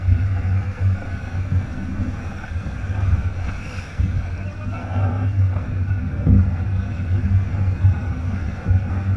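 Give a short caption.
Wind buffeting the camera microphone and water rushing along the hull of a keelboat sailing heeled, a steady noise throughout.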